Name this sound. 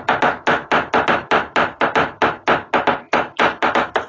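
plastic cup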